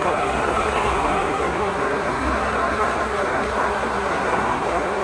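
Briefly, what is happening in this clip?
Paramotor engine running in flight, its pitch dipping and rising a few times as the engine speed changes.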